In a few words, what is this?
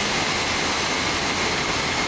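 frying oil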